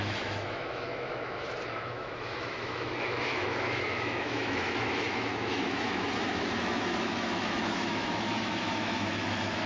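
A fixed-wing airplane's engine droning steadily as it flies a display. About nine and a half seconds in comes a short burst of loud, sharp cracks.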